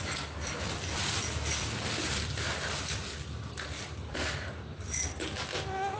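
Bangles clinking on a moving wrist, a few sharp jingles over soft cloth rustling.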